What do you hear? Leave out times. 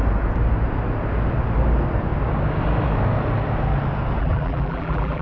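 Busy city street traffic, cars and buses running along the road, a loud steady noise with a low rumble, picked up by a small camera microphone.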